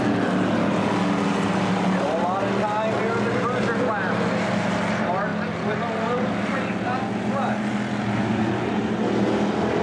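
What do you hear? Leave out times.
Race car engines running at speed around a short oval track, loud and continuous, their pitch rising and falling as the cars accelerate down the straights and lift into the turns.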